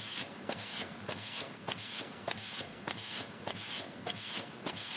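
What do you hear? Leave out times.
YHM PR-13 CNC piston ring and wave spring machine running, first as a steady hum.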